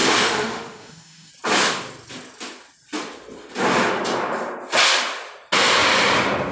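Thin galvanized iron sheet flexing and rattling as hands press and handle it along its fresh bend, in about six loud, noisy bursts that start suddenly, the longest about five and a half seconds in.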